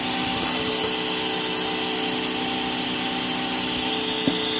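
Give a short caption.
3D printer extruder stepper motor running steadily as it feeds ABS filament through a hot end at 275 °C, a whine of several steady tones.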